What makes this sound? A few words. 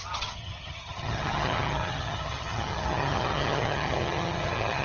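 scooter engine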